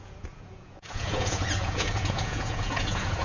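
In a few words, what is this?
hand washing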